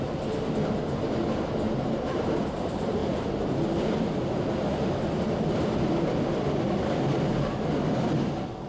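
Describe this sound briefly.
Keikyu New 1000 series (Siemens GTO) electric train heard from inside the passenger car while running: a steady rumble of wheels on rail with scattered knocks.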